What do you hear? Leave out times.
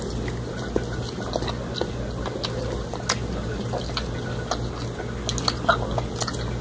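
Mouth sounds of eating Warheads extreme sour candy: scattered soft clicks and smacks of chewing and sucking, over a faint steady low hum.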